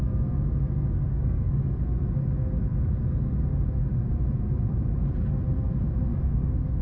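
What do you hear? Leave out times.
Steady cabin noise inside an Airbus A220-300 on final approach: a loud, even rumble of airflow and its Pratt & Whitney PW1500G geared turbofan engines, with a few faint steady tones above it.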